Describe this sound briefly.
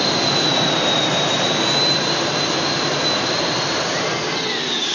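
Loud, steady roar of a tractor-pulling engine with a high turbine whine over it.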